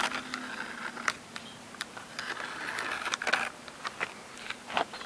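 A wooden stick scraped and dragged over dry dirt ground in two short scratchy spells, with scattered sharp clicks and taps as it is knocked about.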